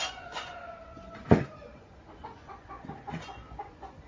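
A rooster crowing: one long call with a slightly falling pitch, overlapped by a single sharp knock about one and a half seconds in. Fainter short clucks follow.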